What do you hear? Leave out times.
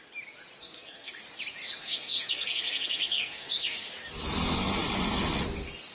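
Songbirds singing.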